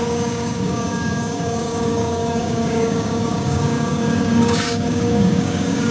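Hand-held gas torch flame hissing steadily as it is played on steel muffler parts, with one brief sharp crack about four and a half seconds in.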